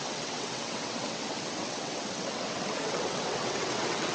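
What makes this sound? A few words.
waterfall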